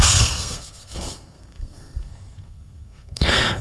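A man sighs, a long breath out into a close microphone that fades over about a second, then near the end draws a short breath in.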